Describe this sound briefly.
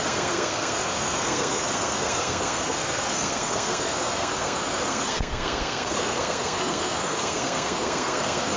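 Waterfall pouring down a rock wall and splashing into a shallow pool, a steady close rush of water.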